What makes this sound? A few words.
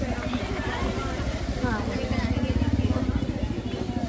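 engine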